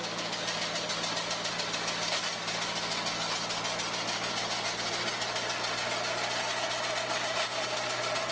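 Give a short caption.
Avant 635 compact loader's engine running steadily under hydraulic load, with the fast, even clatter of a Slanetrac hedge trimmer's reciprocating cutter bar cutting through hedge and branches.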